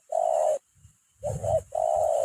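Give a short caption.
Spotted dove (terkukur) cooing.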